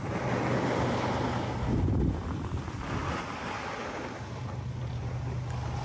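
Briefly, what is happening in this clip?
Skis sliding and scraping over groomed snow on a slow downhill run, the noise swelling and fading with each turn, mixed with wind buffeting the microphone.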